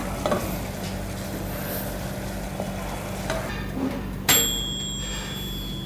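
Countertop toaster oven with a steady low hum. About two-thirds of the way in, a sharp ding rings on for a second or two: the oven's timer going off as the baking finishes. Near the end there is a clunk as the oven door is pulled open.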